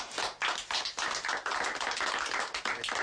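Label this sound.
clapping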